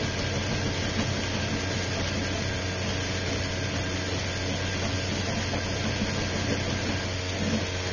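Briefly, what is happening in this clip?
Home-built 3D printer running a print: its stepper motors and cooling fans make a steady mechanical hum and whir with a low drone.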